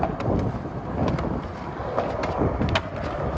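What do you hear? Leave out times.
Skateboard wheels rolling on concrete, a continuous rumbling roll, with scattered sharp clacks of the board.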